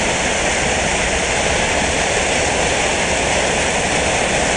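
Steady rush of water pouring through a culvert from a draining canal.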